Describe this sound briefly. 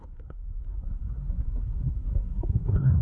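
Underwater sound of a diver breathing out through a regulator.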